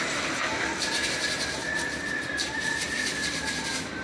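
A brush scrubbing a Honda Livo carburetor body in a basin of petrol, with light scratching and liquid sloshing. A faint steady high-pitched tone is heard from about a second in until near the end.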